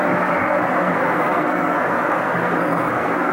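Steady background hum with a few faint steady tones in it, even throughout, with no distinct events.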